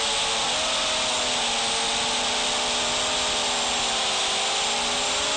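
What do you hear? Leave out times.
Racing quadcopter's brushless motors and propellers whining, several tones rising and falling together as the throttle changes, over a steady rush of wind, heard from the camera on the quadcopter itself.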